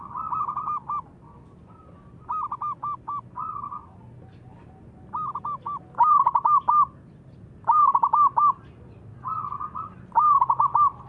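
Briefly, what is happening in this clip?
Zebra doves (perkutut) cooing.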